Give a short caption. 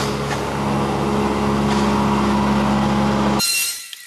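Microfiber cloth wiping across painted car-door metal, spreading a ceramic spray coating, with a few soft swishes over a steady low hum.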